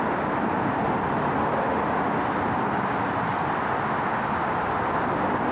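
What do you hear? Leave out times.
Steady rushing noise of passing trains and traffic, with no distinct events.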